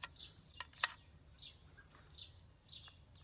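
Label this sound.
bird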